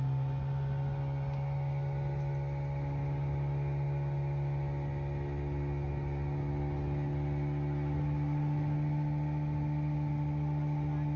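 Engine of a small open fishing boat running steadily at speed, a loud constant drone over the rush of water from the wake. It cuts off suddenly near the end.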